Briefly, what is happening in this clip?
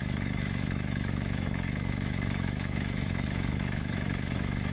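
JK590 drill rig drilling with its pneumatic down-the-hole hammer: a loud, steady, dense hammering over the rig's engine.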